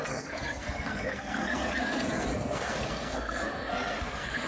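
Arrma Mojave 6S RC trucks running on a dirt track: brushless electric motors whining and tyres working the loose dirt.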